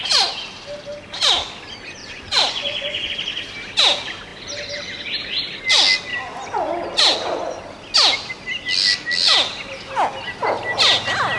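Wildlife calls: a series of sharp falling chirps, roughly one a second, over a high trilling.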